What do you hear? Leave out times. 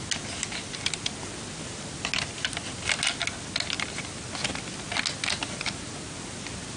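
Small plastic Lego pieces clicking and clacking as hands load brick ammunition into a Lego rubber-band pistol and hook its rubber bands.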